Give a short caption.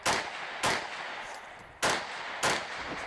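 Semi-automatic rifle fired rapidly, dozens of shots, mostly in quick pairs, each with a short echo.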